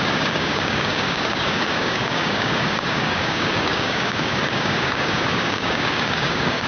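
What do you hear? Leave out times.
Steady rain falling: a dense, even hiss with scattered sharper ticks of single drops.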